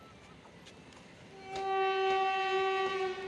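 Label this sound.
train horn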